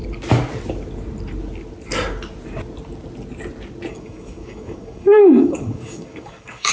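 A person chewing soy garlic boneless chicken, with a few soft crunches. About five seconds in comes a falling "mmm" hum, and near the end a short sharp hiss.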